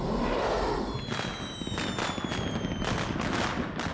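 Fireworks going off: a rising rush of noise, then from about a second in a string of sharp bangs and crackles, with a high whistle sliding slowly down in pitch.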